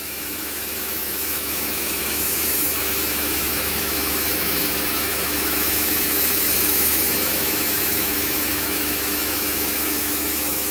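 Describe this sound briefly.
Pressure washer running steadily, its motor and pump humming under the hiss of the water jet blasting moss and grime off paving slabs.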